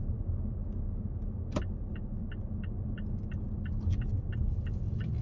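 Steady low rumble of a car's engine and road noise heard inside the cabin. About two seconds in there is a single sharp click, then an even ticking about three times a second, like a turn-signal indicator.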